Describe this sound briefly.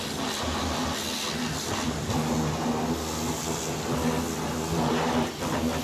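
Pressure washer running, its motor humming steadily under the hiss of the water jet.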